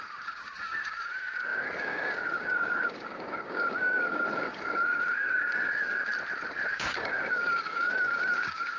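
Mountain bike running fast down a rough dirt trail: a steady, slightly wavering high whine sounds throughout over rattling tyre-on-dirt noise that grows from about one and a half seconds in, with one sharp, loud knock about seven seconds in.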